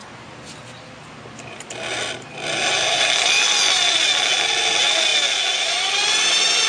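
Corded electric drill boring through a steel tow bar bracket with a metal-cutting twist bit. It runs quietly at first, then about two and a half seconds in goes loud and steady as the bit bites, its motor pitch wavering under load, and eases off near the end.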